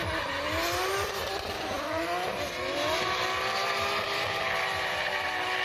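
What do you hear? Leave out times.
Drift cars sliding through a corner in tandem, engines revving up and down hard against the limiter over a haze of spinning, squealing tyres.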